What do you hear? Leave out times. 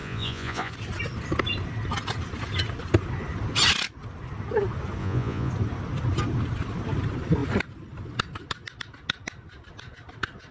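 Small sledgehammer striking a perforated steel stake being driven into the ground.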